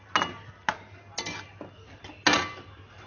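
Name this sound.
spatula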